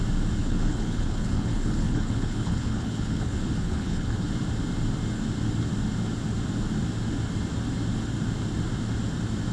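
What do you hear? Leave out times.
Boeing 777-300ER's GE90 jet engines at taxi power heard from inside the cabin: a steady low rumble with a faint steady whine.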